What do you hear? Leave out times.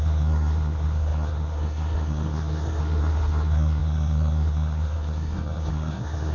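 Cabin drone of a twin-engine propeller aircraft in flight.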